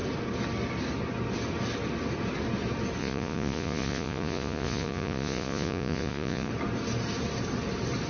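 Steady low rumble of a commercial kitchen's gas range burners and ventilation running, unchanging throughout.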